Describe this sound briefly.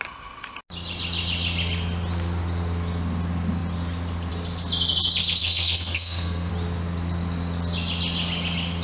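Several songbirds singing in woodland, with repeated chirps and fast trills, over a steady low hum.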